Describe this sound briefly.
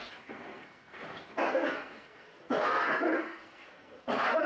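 A person coughing.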